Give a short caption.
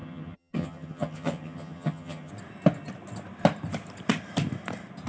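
Hands kneading a stiff ball of maida dough in a steel plate: a run of irregular sharp clicks and soft knocks as the dough is pressed and turned against the metal.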